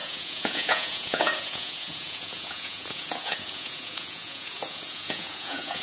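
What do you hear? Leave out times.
Chopped onions sizzling as they fry in hot oil in a kadai, with scattered clicks and scrapes of a steel ladle and steel plate against the pan as the onions are pushed in.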